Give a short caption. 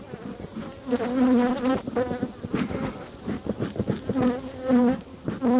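Honeybees buzzing around an open hive.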